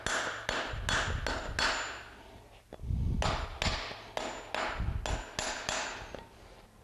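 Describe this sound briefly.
Farrier's hammer nailing a steel horseshoe onto a horse's hoof.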